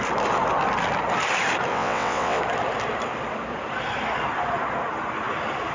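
Plastic courier mailer bag crinkling and rustling as it is torn open and a folded saree is pulled out, with a louder rip about one and a half seconds in.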